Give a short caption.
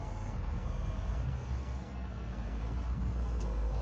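CAT 160M motor grader's diesel engine running steadily under load as the grader plows deep snow: a deep, even drone.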